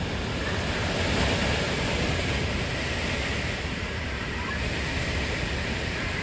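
Category 1 hurricane wind blowing hard and going crazy: a steady rushing noise that swells about a second in.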